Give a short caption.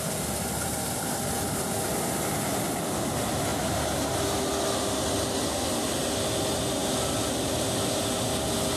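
John Deere and Claas combine harvesters running under load while cutting rapeseed.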